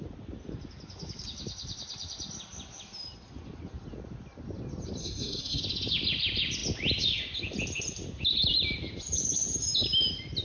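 Small birds chirping in quick trills and short calls, faint, over a low rumble of wind on the microphone that sets in suddenly at the start.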